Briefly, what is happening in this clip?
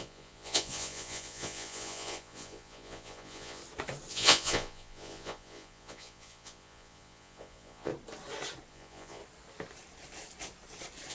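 Stiff plastic blister packaging being cut along its edge with a knife and worked open: irregular crinkling and scraping of plastic with sharp snaps.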